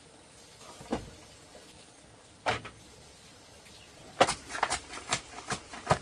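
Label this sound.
chicken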